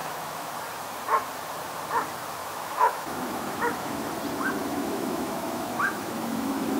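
Seven short, sharp animal calls at uneven intervals over about six seconds, set against a faint steady outdoor hiss.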